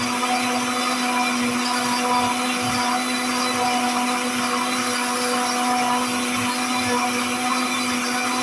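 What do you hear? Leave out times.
Geepas countertop blender running at a steady speed with a constant motor hum. It is blending strawberries, banana, apple, milk and ice, and the mixture is already a smooth juice.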